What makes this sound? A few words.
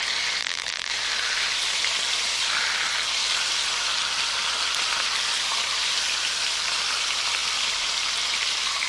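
water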